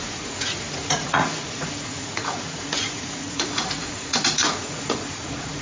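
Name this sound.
stirring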